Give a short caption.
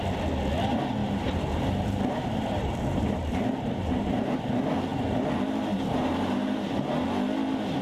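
Sprint rally car's engine heard from the car, revving up and down hard while driving on snow.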